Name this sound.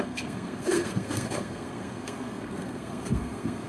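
handling noise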